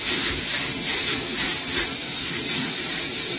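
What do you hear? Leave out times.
Hands in plastic gloves rolling and pressing minced-meat meatball mixture.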